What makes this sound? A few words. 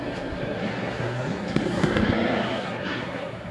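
engine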